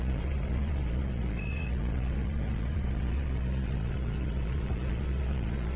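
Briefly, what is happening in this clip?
Yanmar rice transplanter's engine running steadily while the machine drives itself and plants in a flooded paddy.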